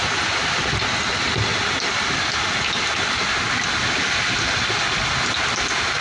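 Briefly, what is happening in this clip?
Batter-coated sausage fritters frying in hot vegetable oil in a frying pan: a steady sizzle with scattered small pops and crackles.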